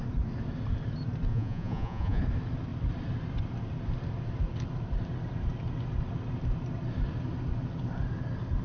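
A steady low engine drone, with wind buffeting the microphone.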